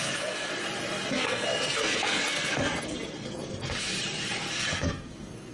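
Kitchen noise while cooking: a steady hiss that stops about five seconds in, then a few sharp knocks of cookware.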